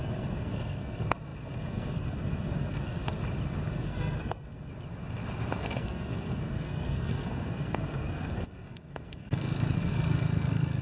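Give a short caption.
Steady road traffic of motorbikes and cars passing on a bridge, mixed with wind on the microphone.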